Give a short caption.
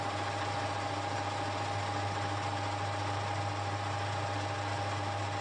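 Harrison L5 metal lathe running under power feed on a skim cut along a steel bar's outside diameter: a steady motor and gear whine over a low hum.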